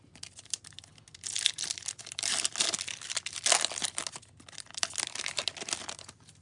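Foil wrapper of an O-Pee-Chee Platinum hockey card pack being torn open and crinkled by hand: a dense crackling that starts about one and a half seconds in and dies away shortly before the end.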